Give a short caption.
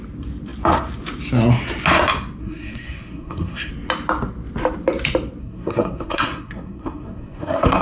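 A metal fork scraping and clinking against a plate as cooked chicken is pulled apart, in short irregular clicks and scrapes.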